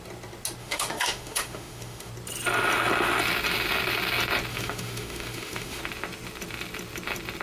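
RCA Victor 45-EY-3 record changer cycling: several sharp mechanical clicks about half a second in, then a rustling clatter for a couple of seconds as the next 45 drops down the spindle and the tone arm swings in. After that come faint ticks and crackle as the stylus runs in.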